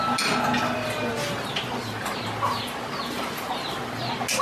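A sharp clatter of metal cookware about half a second in, then a few lighter knocks near the end. Birds call faintly in the background.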